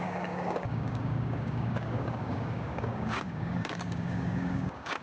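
Skateboard rolling on concrete, with several sharp clacks of the board, over steady low droning tones that shift a couple of times.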